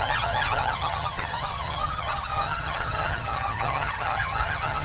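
Baitcasting fishing reel being cranked steadily to retrieve a topwater prop frog, its gears giving a warbling whine that wavers up and down in pitch with the turns of the handle.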